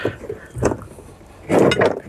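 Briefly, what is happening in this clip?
Aftermarket amplifier wiring harness being pulled up behind a car dashboard: irregular rustling of cables and clicking and clattering of plastic connectors against the dash panels.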